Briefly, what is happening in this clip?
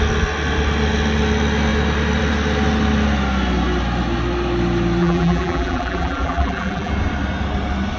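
Kubota M6040 SU tractor's four-cylinder diesel engine running steadily under work.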